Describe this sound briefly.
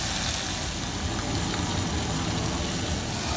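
Marinated chicken thighs sizzling on a hot ridged grill pan as pieces are laid down one after another. The hiss swells and dips several times.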